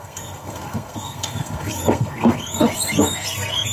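Dozens of guinea pigs wheeking: many overlapping short, high whistling squeals that grow louder and more frequent about halfway through. This is the begging call guinea pigs give when they expect food.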